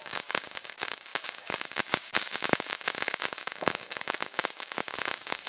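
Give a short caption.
Ground-level consumer fireworks going off.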